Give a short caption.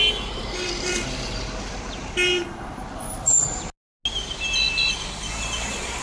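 City street traffic heard from a moving scooter.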